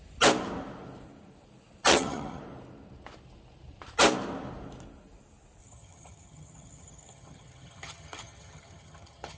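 Three handgun shots fired one at a time, about two seconds apart, each followed by an echo that dies away over about a second. A few faint clicks come near the end.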